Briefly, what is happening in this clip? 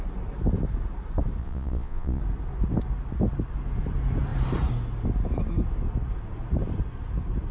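Wind buffeting in through a car's open driver's window and against the microphone, in irregular low thumps over a steady low road rumble.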